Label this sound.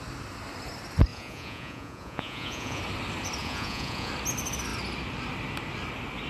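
bird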